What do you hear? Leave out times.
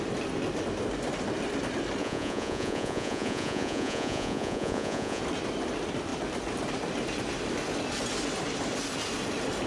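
Passenger coaches of a long excursion train rolling past close by: a steady, loud rumble of steel wheels on rail with clickety-clack over the rail joints.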